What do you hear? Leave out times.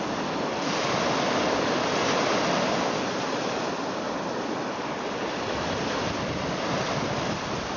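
Small freshwater lake waves breaking and washing up on a sandy, boulder-strewn shore.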